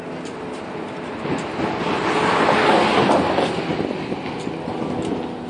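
Road traffic: a passing vehicle's engine and tyre noise swells to a peak about halfway through and then fades.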